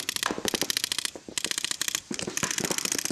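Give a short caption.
Paintball markers firing rapid strings of shots, several players at once, in dense irregular volleys.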